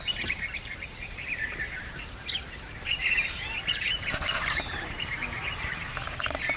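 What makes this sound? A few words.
birds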